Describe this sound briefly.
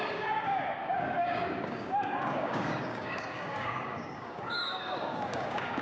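Gym crowd chatter during a youth basketball game, with a basketball bouncing on the hardwood floor throughout.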